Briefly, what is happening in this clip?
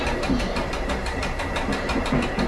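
Diesel train's engine running steadily as the train travels along the line.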